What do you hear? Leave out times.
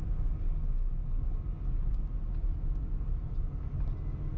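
Car driving on the road: steady engine and road rumble.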